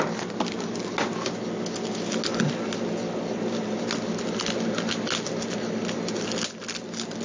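Hands handling a plastic DVD case: soft rubbing and rustling as fingers work over the case, with several scattered sharp clicks.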